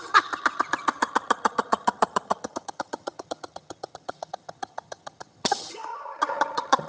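Men laughing hard: a long, fast run of laugh pulses, about eight a second, fading over some five seconds, then a sharp slap and more laughter near the end.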